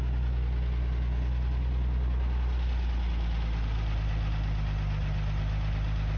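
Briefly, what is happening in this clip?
1948 Bedford truck's six-cylinder petrol engine idling, loud and steady.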